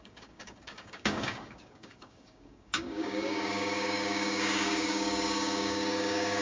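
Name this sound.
fan motor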